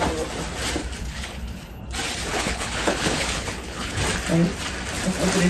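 Cardboard shipping box flaps being opened, then plastic packaging bags of clothing rustling and crinkling as they are handled.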